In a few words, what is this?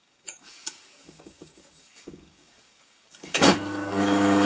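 electric motor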